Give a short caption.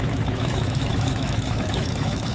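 Car engines running at low speed as show cars drive slowly past, a steady low engine drone.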